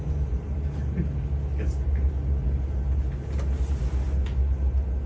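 Low, steady drone of a C-130's four turboprop engines passing over the airfield, heard muffled through the control tower's windows.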